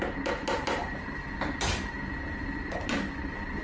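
A metal spoon clinking and scraping against a jar while food is scooped out: a quick run of light taps in the first second, a louder pair a little later, and a few single clinks after that.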